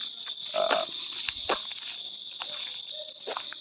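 Crickets chirring in one steady high drone, with irregular soft clicks and rustles of footsteps in dry forest undergrowth, and a brief low sound about a second in.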